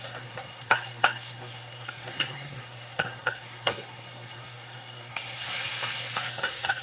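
A cooking utensil scraping and tapping sharply against a frying pan as sautéed garlic, onion and celery are emptied into a pot, over a steady sizzle of chicken cooking in butter sauce.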